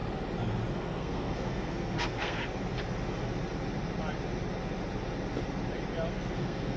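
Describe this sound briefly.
Jeep Wrangler engine running steadily at low revs while crawling over rocks.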